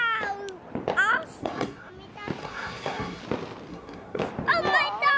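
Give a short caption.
Fireworks going off around the neighbourhood: scattered sharp pops and cracks.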